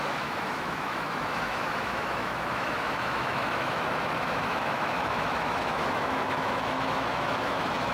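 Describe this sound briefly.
Jet engines of a four-engine Boeing 747-400 on final approach to land, a steady rushing noise that grows gradually louder as the airliner comes in low over the runway threshold.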